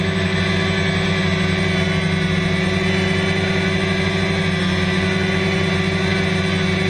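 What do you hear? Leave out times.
A camera drone's electric motors and propellers hum steadily in flight, heard from the camera on the drone itself. The pitch stays almost level throughout.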